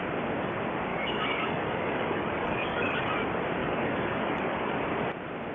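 Sea surf on a beach, a steady wash of noise, with a few faint high cries about a second and a half and two and a half seconds in.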